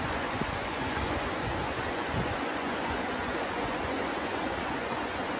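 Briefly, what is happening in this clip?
Heavy rain pouring down steadily, with runoff from the roof splashing into open blue plastic water drums.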